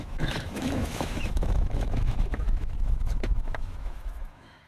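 A person climbing out of a car's rear seat through the open back door: a click as it begins, then a loud low rumble with knocks and rustles from the body moving on the seat and door frame. It falls away shortly before the end.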